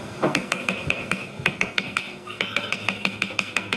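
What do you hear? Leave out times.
Wooden mallet knocking a joint of a wooden bike frame home.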